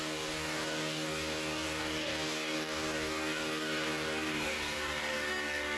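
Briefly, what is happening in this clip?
Boat engine running steadily at cruising speed.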